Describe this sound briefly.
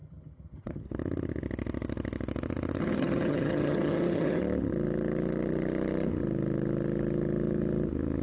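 Triumph Scrambler 900's parallel-twin engine through an Arrow exhaust, idling with an even pulse.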